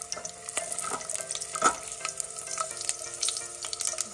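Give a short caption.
Garlic cloves sizzling in hot oil in a nonstick pan.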